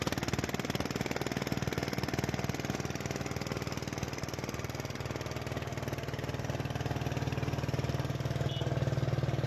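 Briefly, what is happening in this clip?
Stationary diesel engine driving a sugarcane crusher through a belt and flywheel.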